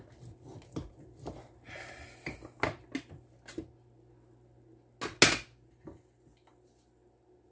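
Wooden knocks and clacks from a slotted bamboo soap-cutting box being handled while a loaf of melt-and-pour soap is cut into bars with a steel blade. There is a short rasp about one and a half seconds in, and two loud knocks about five seconds in.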